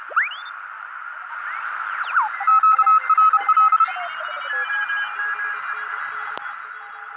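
Homebuilt Polyakov-design direct-conversion receiver tuned across the 40-metre amateur band: band hiss with beat whistles that sweep in pitch as the dial turns, then Morse code signals keyed on and off at several different pitches, the loudest a rapidly keyed tone in the middle. A single sharp click near the end.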